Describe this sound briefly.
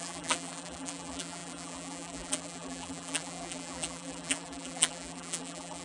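Soldering iron working on a car alarm's circuit board: a scattering of light, sharp ticks as the iron and tools touch the board, over a steady low hum.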